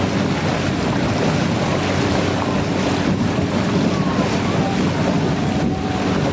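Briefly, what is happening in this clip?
Motor launch's engine running at a steady drone, with wind buffeting the microphone and water rushing past the hull.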